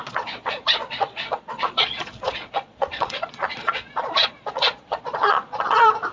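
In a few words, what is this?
chukar partridge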